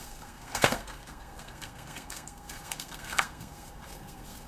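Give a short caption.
A sealed hobby box of trading card packs being opened by hand.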